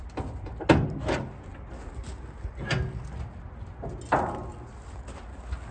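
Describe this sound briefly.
The hood of a long-dormant 1957 Plymouth being unlatched and raised: a string of separate metal knocks, clunks and creaks from the latch and the dry hood hinges.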